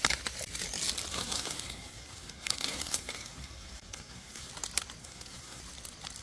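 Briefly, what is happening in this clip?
Dry fallen leaves crackling and rustling as hands move through the leaf litter to pick mushrooms, a loose run of irregular crackles with no steady rhythm.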